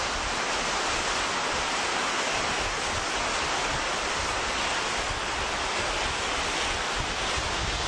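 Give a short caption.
Steady rush of sea surf and wind, with gusts of wind rumbling on the microphone.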